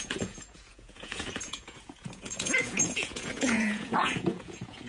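Dogs, a pug among them, making short irregular vocal noises while play-fighting. The sounds are a few brief calls, loudest and busiest in the second half, with one short low held sound among them.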